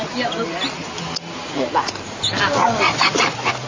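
A baby macaque squealing in a string of short cries that rise and fall, busiest in the second half, while an adult macaque grabs and pulls it. A single sharp click about one and a half seconds in.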